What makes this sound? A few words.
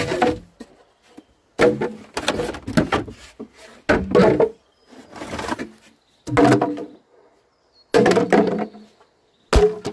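thuds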